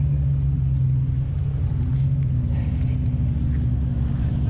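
Car engine idling: a loud, steady low drone that holds one pitch throughout.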